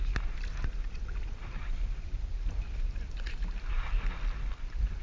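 Canoe paddle strokes splashing and dripping in the water, with a few sharp clicks and a steady low rumble of wind on the microphone.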